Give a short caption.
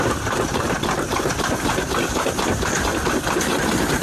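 Alpine-slide toboggan sled running fast down its trough track: a steady rattling rumble of the sled's wheels on the track.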